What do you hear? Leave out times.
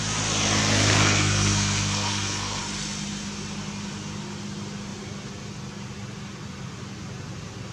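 A motor vehicle passing.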